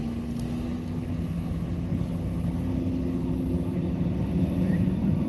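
Motorboat engine running steadily with a low hum, growing a little louder.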